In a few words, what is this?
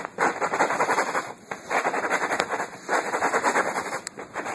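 shoe scraping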